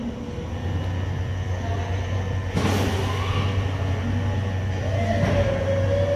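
Steady low mechanical hum, with a brief rush of noise about three seconds in.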